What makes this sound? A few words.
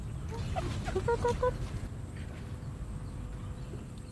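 chicken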